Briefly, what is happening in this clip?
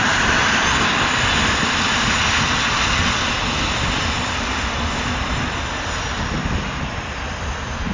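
Pilatus PC-24 business jet taxiing, its two Williams FJ44 turbofans whining steadily over a rushing hiss.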